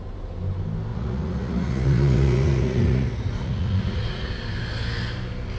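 An engine swelling and then fading over a few seconds, like a vehicle going by, over a steady low hum.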